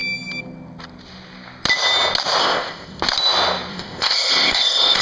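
A shot-timer start beep, then six handgun shots fired in quick strings, most of them followed by the ringing clang of a hit steel plate.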